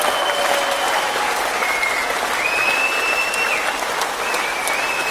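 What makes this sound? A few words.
audience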